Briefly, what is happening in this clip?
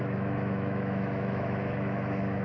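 A lawn mower's small petrol engine running steadily at a constant speed.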